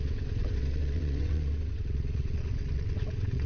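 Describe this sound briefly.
Motorcycle engine running under way, a steady loud low rumble.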